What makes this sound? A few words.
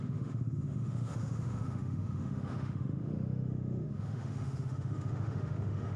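scooter engine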